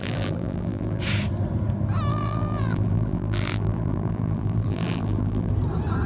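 White-tailed deer fawn giving a short, high, wavering bleat about two seconds in and a fainter one near the end, with several short breathy sniffs close to the microphone as it noses and licks.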